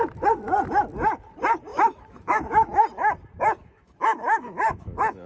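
Dog barking in a rapid run of short yaps, about three a second, with a brief pause about three and a half seconds in.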